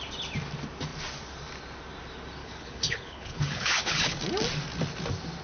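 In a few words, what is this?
bird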